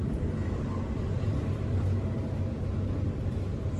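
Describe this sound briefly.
Steady low rumble of a moving train, with a faint steady whine above it.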